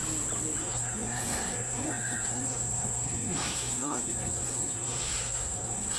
Tienda en El Horno, Magdalena, Colombia - Tienda
Una tienda a la orilla del camino. Los niños juegan y las motos pasan.